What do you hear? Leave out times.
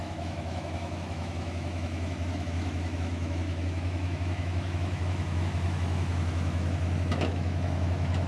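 Carbureted V8 of a hot rod truck idling steadily.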